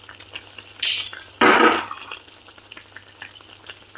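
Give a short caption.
Fish broth simmering in a pan: a faint, steady bubbling hiss. It is broken by a few short, louder noises.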